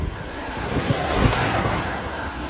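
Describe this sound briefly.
Small sea waves breaking and washing up a pebbly beach.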